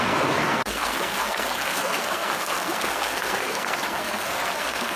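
Shallow creek water running over rocks, a steady rush. The sound changes abruptly just under a second in.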